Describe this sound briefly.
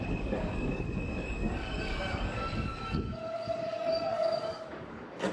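R160A New York City subway train pulling into the station and braking to a stop: loud, continuous rumble and rattle of wheels on rail, with high whining tones that shift in pitch in steps as it slows.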